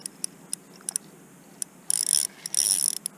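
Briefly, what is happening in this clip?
Spinning fishing reel being cranked by hand, its gears ticking in several spells of fast clicks with pauses between.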